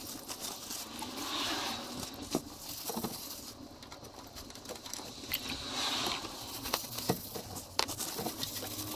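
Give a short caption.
Gloved hands working the old oil filter off through the undertray opening: irregular rustling, scraping and small clicks of plastic and metal being handled.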